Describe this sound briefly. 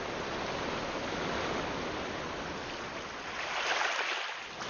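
Ocean waves washing onto a shore.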